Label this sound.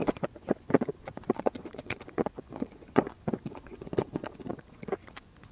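screwdriver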